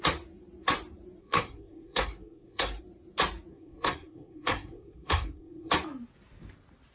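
Mechanical pendulum metronome ticking at a steady beat, about three ticks every two seconds. Ten ticks in all, stopping about six seconds in, over a faint steady low hum.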